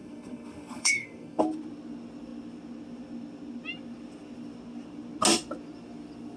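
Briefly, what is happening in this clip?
Mugs and kitchenware being set down on a cabinet shelf.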